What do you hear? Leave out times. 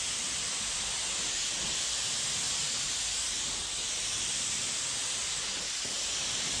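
Compressed-air paint spray gun laying down clear coat, set at about 24 PSI: a steady hiss of air and atomised clear.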